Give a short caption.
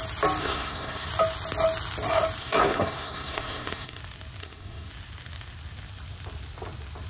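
Diced red onion sizzling in a hot cast-iron skillet, stirred with a wooden spatula that scrapes across the pan several times.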